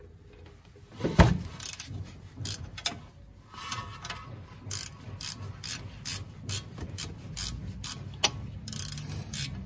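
Hand ratchet wrench clicking in short, irregular strokes as the rear bolts holding a front hub bearing are worked. There is a sharp knock about a second in.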